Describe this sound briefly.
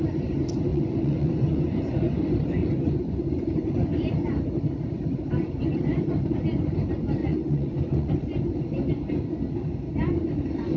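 Airliner cabin noise heard from a window seat in flight.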